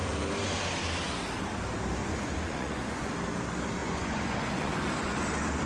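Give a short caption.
Road traffic: cars passing one after another with a low engine hum.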